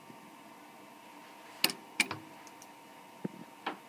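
A few sharp, isolated clicks and taps from handling the quilt and sewing machine while the fabric is positioned under the presser foot. The machine is not stitching.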